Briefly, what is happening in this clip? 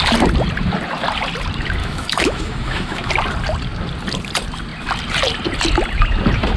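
Double-bladed kayak paddle stroking through calm lake water.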